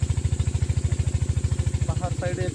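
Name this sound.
power drill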